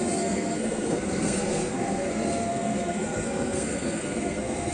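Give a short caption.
Stainless-steel passenger coaches of the KA Sancaka Tambahan train rolling past at close range: steel wheels on the rails give a steady, unbroken rumble.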